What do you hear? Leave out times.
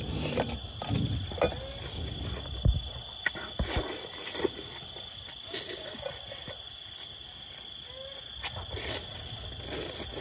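Close-up eating sounds of grilled honeycomb with bee larvae: chewing and crunching, with scattered sharp clicks and taps of handling the clay dishes.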